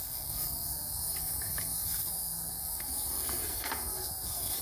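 Steady chirring of insects in the grass over a low rumble, with a sharp click about four seconds in; the motorcycle engine is not running.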